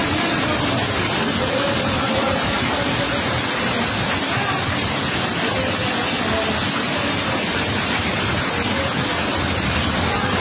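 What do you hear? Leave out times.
Heavy rain pouring onto flooded concrete and standing water, a steady loud hiss of falling and running water.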